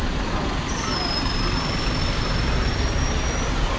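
Street traffic with a steady low rumble, and a thin high-pitched tone that starts about a second in and holds for nearly three seconds.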